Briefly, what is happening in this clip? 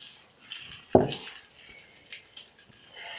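Light clicks and rattles of a small plastic toy and its accessory being handled.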